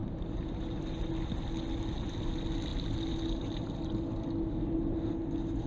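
Steady outdoor background noise: an even hiss with a constant low hum, and no distinct events.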